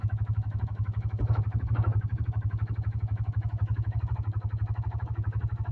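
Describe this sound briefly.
Off-road vehicle engine idling close by, a steady low hum, with a dirt bike engine running out in the field.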